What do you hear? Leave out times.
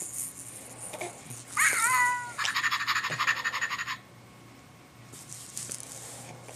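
A baby playing with toys.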